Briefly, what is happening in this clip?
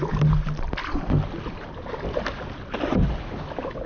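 Double-bladed kayak paddle strokes.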